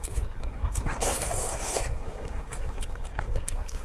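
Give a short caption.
Close-miked chewing and wet mouth sounds of a person eating skewered seafood in red chili oil, with many small clicks.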